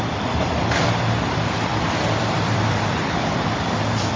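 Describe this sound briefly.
Steady low hum of city traffic.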